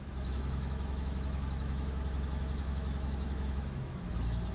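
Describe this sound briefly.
Bizon Z056 combine harvester's SW-400 diesel engine running just after its first cold start after winter.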